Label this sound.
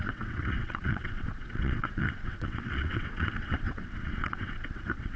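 footsteps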